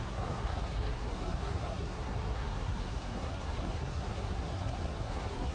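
Steady low background rumble of outdoor ambience with no clear pitch, and one faint click near the end.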